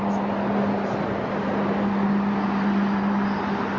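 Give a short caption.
Airbus A380's four jet engines at takeoff power during the takeoff roll: a loud, steady roar with a steady hum running through it.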